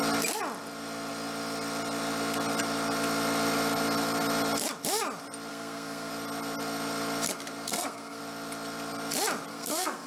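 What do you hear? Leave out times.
A motor runs with a steady, even-pitched hum that swells and drops back several times.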